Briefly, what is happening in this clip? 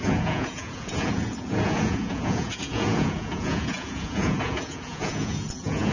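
CNC steel-wire stirrup bending machine running through its cycle: wire fed through the rollers and bent at the head, a steady mechanical rumble with repeated metallic clanks and clicks.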